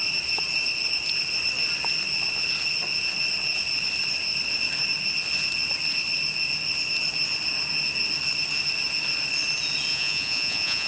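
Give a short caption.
Cicadas droning.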